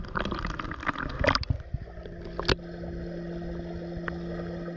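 Swimming-pool water lapping and splashing close to the microphone at the surface. About two seconds in, it turns to muffled underwater sound with a steady low hum.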